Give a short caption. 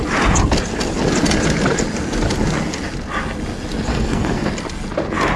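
Commencal Meta AM full-suspension mountain bike riding fast down a rough downhill trail: tyres rumbling over dirt and roots, with irregular knocks and rattles from the bike over the bumps, and wind noise on the microphone.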